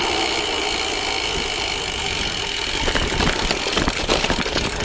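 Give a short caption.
Gravel bike being ridden.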